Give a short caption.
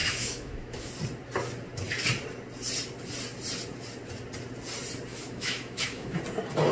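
Paintbrush drawn over a painted wooden cabinet door, laying on clear coat.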